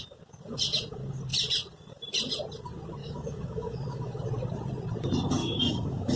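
Small birds chirping in short, high, repeated calls, about one or two a second, over a steady low hum.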